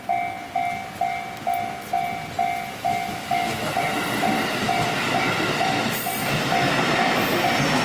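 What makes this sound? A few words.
crossing bell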